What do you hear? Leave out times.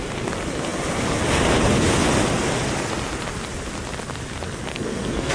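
Storm surf on a Pacific beach.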